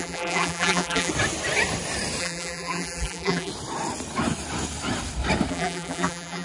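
A rake towed behind a radio-controlled monster truck, scraping over asphalt and leaves: a continuous rough scraping broken by many irregular scratches and clatters.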